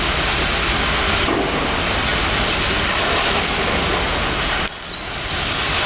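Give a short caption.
Demolition excavator's diesel engine running steadily under load while its attachment breaks away brickwork.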